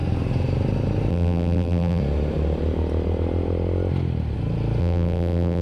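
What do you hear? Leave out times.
Honda Grom's small single-cylinder engine under way, its note climbing slowly as it pulls.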